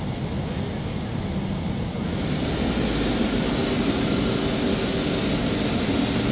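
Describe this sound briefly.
Steady low drone of an airliner cabin in flight.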